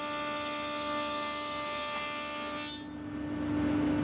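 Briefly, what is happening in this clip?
SCM S520 thicknessing planer running empty with a steady hum.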